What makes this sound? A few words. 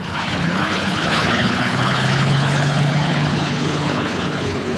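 car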